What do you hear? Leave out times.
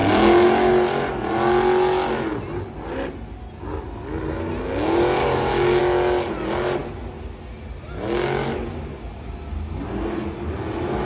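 Megalodon monster truck's supercharged V8 engine revving hard and easing off again and again, its pitch climbing and dropping with each blip of the throttle, as the truck jumps, spins and tears across the dirt.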